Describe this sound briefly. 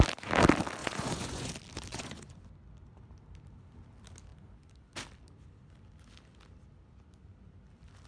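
Clear plastic poly bags around T-shirts crinkling and crackling as they are handled and opened.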